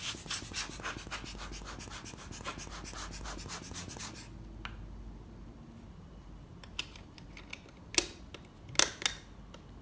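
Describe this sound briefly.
Hand-squeezed rubber air blower bulb puffing air over a camera lens.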